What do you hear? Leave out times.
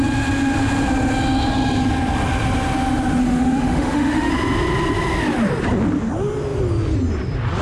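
Electric motors and propellers of a radio-controlled aircraft, heard from its onboard camera: a loud, steady whine that swoops up and down in pitch with the throttle.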